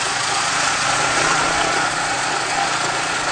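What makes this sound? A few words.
motorcycle engine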